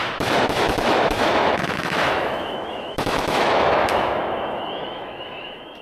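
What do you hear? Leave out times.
Black Cat 'Gunfighters from Hell' 49-shot 500 g consumer firework cake firing its last shots.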